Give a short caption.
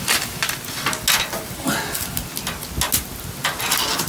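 Wood fire crackling in a wood-burning stove, with irregular sharp pops spread through and a few longer, softer scraping sounds.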